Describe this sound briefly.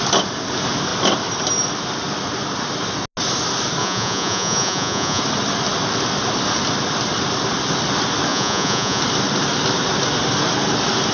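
Metal lathe running and cutting a steel bar.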